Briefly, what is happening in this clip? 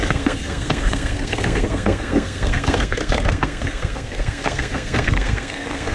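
2018 Trek Fuel EX 7 full-suspension mountain bike descending a rough rocky trail: a continuous clatter of tyres and frame rattling over rocks, with constant wind rumble on the microphone.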